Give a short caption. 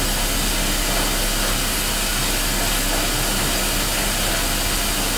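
Steady, even hiss with a low hum beneath it, unchanging throughout with no distinct clicks or events.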